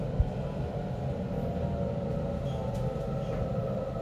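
Interior running noise of a Waratah Series 2 (B-set) electric train carriage: a steady low rumble with a faint steady whine over it, and a single knock about half a second in.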